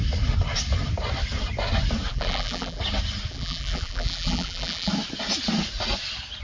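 Long thin wooden rolling pin knocking and rolling on a wooden bread board as thin flatbread dough is rolled out, giving many short irregular taps over a low steady rumble.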